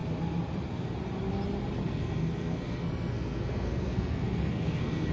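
Steady hum of a Washington Metro railcar standing at the platform with its equipment running, low and even throughout. A faint high steady tone comes in near the end.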